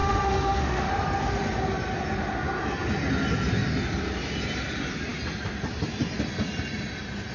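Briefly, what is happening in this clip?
A long freight train rolling past at speed.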